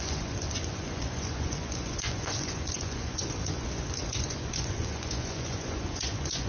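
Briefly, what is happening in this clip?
Charcoal embers crackling faintly: sparse, irregular sharp pops over a quiet background.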